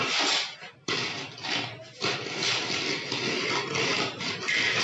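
Mason's trowel scraping and pressing cement plaster into a wall corner: rough scraping strokes with short breaks about one and two seconds in, the loudest stroke near the end.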